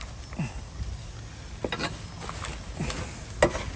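Scattered knocks, clicks and scrapes of a metal pry bar levering in a cavity of a fibreglass hull, working loose a block of rotted wet plywood and mahogany core under the mast step.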